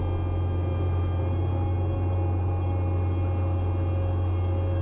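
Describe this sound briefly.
Kubota SVL65-2 compact track loader's diesel engine running steadily at a constant speed, heard from the operator's seat, as the machine backs slowly down off a trailer.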